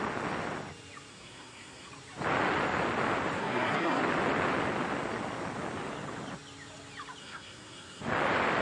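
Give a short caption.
Young Brahma chickens calling.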